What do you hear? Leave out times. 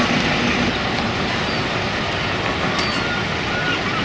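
Riverside outdoor ambience: a steady low engine hum that fades in and out over a background wash of noise.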